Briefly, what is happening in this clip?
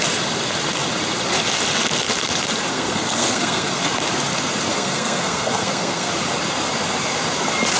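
Footsteps on a forest floor, with scattered sharp cracks and rustles of twigs and dry leaves underfoot, over a steady background hiss.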